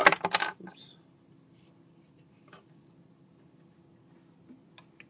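Brief metallic clatter of a Zippo lighter fumbled and dropped onto the table: a quick run of sharp clicks lasting under a second, then a few faint small clicks.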